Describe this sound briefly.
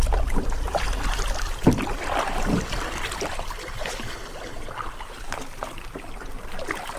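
Kayak paddling on still water: paddle splashes and water sloshing.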